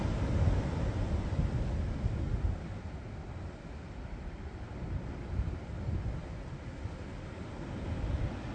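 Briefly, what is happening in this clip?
Sea waves breaking and washing over a rocky shore.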